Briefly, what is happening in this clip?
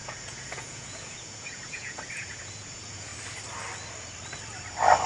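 Insects chirring steadily in a high, continuous drone.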